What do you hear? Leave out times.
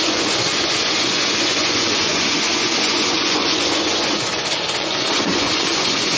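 Upright bagless vacuum cleaner running steadily over carpet, its motor and airflow a constant hiss, with scattered small ticks as confetti is pulled into the head and bin.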